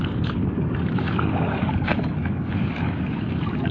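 Shallow seawater sloshing and swishing as a push net is worked through it, with a few small splashes over a steady wind rumble on the microphone.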